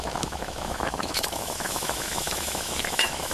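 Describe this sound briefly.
Rice boiling in an aluminium pot, a steady bubbling with occasional sharp clicks.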